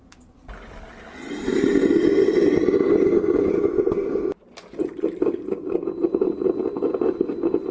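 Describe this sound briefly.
Ninja Hot and Cold Brewed System (CP307) coffee maker starting a classic brew cycle with plain water.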